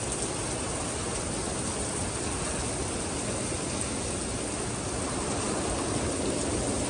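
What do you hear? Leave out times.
Winter rainstorm.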